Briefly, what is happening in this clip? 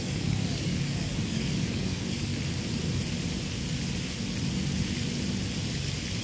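Water fountain splashing: a steady, even hiss of falling water.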